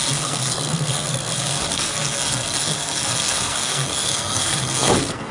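A boat's engine running steadily at low speed under a rushing hiss of wind and water. About four and a half seconds in there is a thump, and the hiss drops away.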